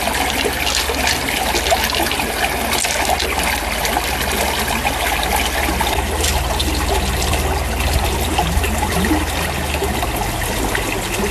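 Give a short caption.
Shallow stream trickling steadily over rocks, with a few short sharp clicks scattered through.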